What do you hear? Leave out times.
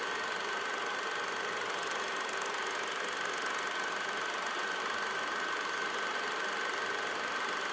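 8mm film projector running, a steady mechanical whir with a steady high-pitched whine.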